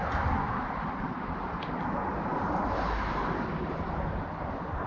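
Steady road traffic noise from vehicles crossing the bridge, an even rushing hum with no breaks, with a couple of faint ticks.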